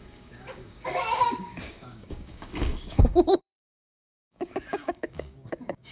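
People laughing, in two stretches separated by about a second of silence.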